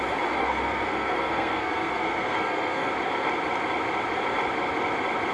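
Steady, even hum and hiss of a running machine that does not change throughout.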